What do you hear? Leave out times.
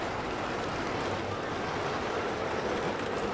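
LGB G-scale model trains running on the track: a steady rumble of wheels and motors with faint clicks.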